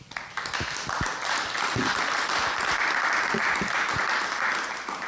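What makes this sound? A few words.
applause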